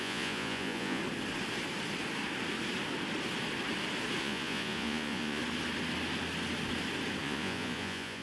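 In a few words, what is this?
water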